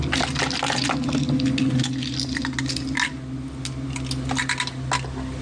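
Small hard objects clicking and clinking as they are handled, in irregular clusters over a low steady drone.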